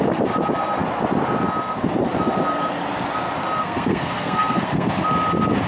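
Back-up alarm of a Cat 777G haul truck beeping about once a second as the truck reverses into loading position, over the low rumble of heavy diesel machinery.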